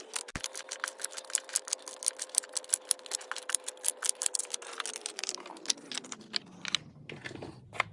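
Plastic K-cup coffee pods being pushed one after another into the holders of an under-cabinet pod organizer: a rapid run of small clicks and taps.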